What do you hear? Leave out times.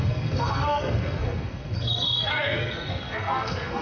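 Basketballs bouncing on a hardwood gym floor during a game, with players' and spectators' voices echoing in a large gym.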